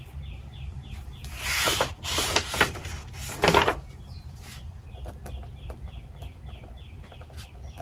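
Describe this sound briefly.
Three short scratchy rustles.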